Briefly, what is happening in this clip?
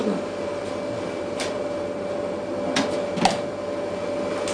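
Steady hum of laboratory equipment with one constant tone.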